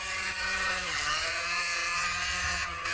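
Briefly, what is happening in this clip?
Kawasaki KDX125's two-stroke single-cylinder engine revving high and steady.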